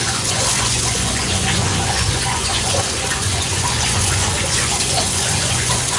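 Turkey breast sizzling on a grill over glowing hardwood charcoal: a steady hiss with a few faint pops.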